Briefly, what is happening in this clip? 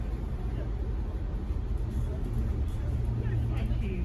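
Steady low rumble inside a moving bus's cabin, with the bus's recorded on-board voice announcing the next stop, Kwun Tong Law Courts, and asking passengers to hold the handrail in Cantonese, English and Mandarin.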